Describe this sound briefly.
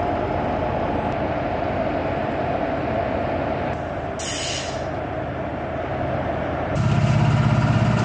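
Steady hum of a WAG-7 electric locomotive standing with its on-board machinery running.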